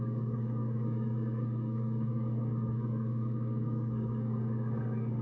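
A steady low mechanical hum that holds the same pitch and level throughout.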